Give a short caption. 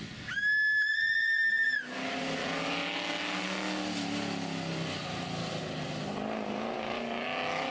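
Triumph TR7 V8 rally car's V8 engine running hard, its pitch rising and falling with throttle and gear changes as it passes.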